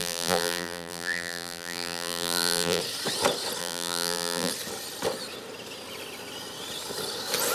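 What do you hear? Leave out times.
Radio-controlled monster trucks racing on dirt: their electric motors whine, rising and falling in pitch as they speed up and slow down, with a few sharp knocks as the trucks land off the jumps.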